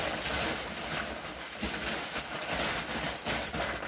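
Rustling and crinkling of a plastic shopping bag and its contents as hands rummage through it, irregular and continuous.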